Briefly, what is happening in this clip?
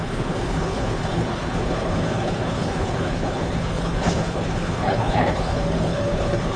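Mazak Quick Turn 200 CNC lathe running with a steady hum of several held tones.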